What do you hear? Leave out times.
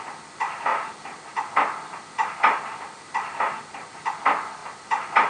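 Model Class 08 shunter's sound decoder playing the diesel engine idle through a LokSound micro and a small 20x20x7 mm speaker.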